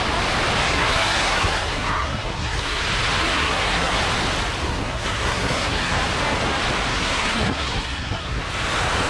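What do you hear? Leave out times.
Sea waves washing onto a beach.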